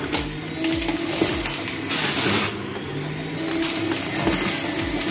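Electric juicer running as carrots are pushed down the feed chute and ground up, the motor's steady whirr broken by louder surges of grinding, one about one and a half seconds in.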